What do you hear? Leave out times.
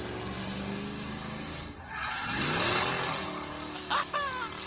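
Lincoln's V8 revving hard during a burnout, its pitch rising and falling again and again, with the tyres screeching as they spin. The engine note drops off briefly a few times between pulls.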